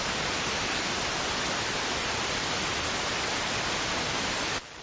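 Loud, steady static hiss from a blank recording signal, dropping sharply in level about a second before the end.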